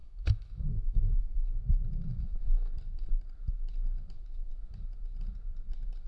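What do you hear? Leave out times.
Paintball marker firing.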